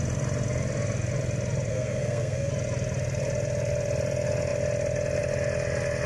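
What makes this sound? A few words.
quad bike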